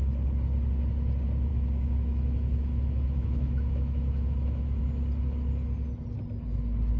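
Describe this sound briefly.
A vehicle's engine and road noise heard inside the cab while cruising on a highway.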